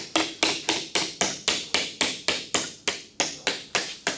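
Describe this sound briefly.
Scattered knocks and clicks as a metal windshield top rail is worked onto a Willys MB windshield's glass and rubber seal.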